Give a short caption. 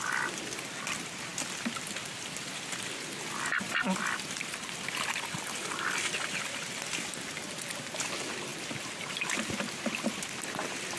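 A small flock of domestic ducks (Pekin, Cayuga and Welsh Harlequin) quacking.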